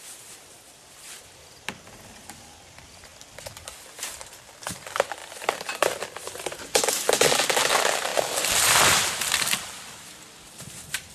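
A poplar tree giving way: a string of sharp wood cracks and snaps, then, about six and a half seconds in, a loud crash of the trunk and a metal ladder stand coming down through the branches, fading over a couple of seconds.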